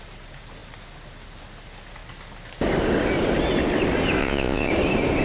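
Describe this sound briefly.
A nature soundtrack spliced from separate recordings: a steady high-pitched whine.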